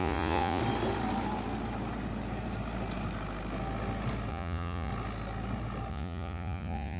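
Mahindra Yuvo Tech+ 585 DI tractor's diesel engine running steadily under load as it pulls a reversible plough through dry soil.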